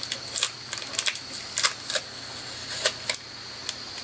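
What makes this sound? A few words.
plastic bottle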